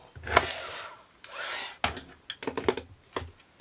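A paintbrush is swished and knocked against a glass water jar: several sharp clinks and knocks, a quick run of them near the end, with two short swishes early on.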